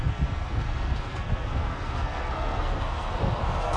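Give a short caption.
Heavy diesel trucks running with a steady low rumble, mixed with wind on the microphone.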